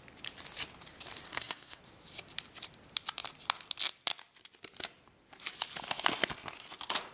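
Clear plastic protective film crinkling as hands grip and turn the wrapped speaker: a run of sharp, irregular crackles, with a short lull about halfway through.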